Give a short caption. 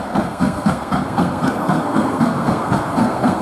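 Southern Railway S15 class 4-6-0 steam locomotive No. 847 working a passenger train past.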